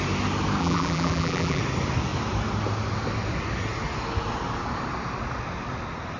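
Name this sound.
fire engine siren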